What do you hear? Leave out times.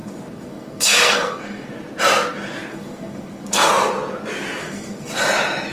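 A man breathing hard and gasping while doing push-ups.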